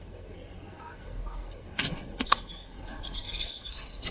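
Small woodland birds singing, with a burst of high, fast twittering notes in the second half. A few sharp clicks are heard about halfway through and near the end.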